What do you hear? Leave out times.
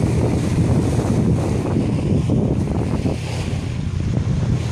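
Small waves breaking and washing up onto a stony shore in repeated surges, with wind buffeting the microphone and a steady low rumble underneath.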